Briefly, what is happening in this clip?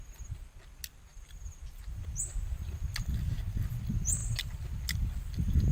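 Eating sounds.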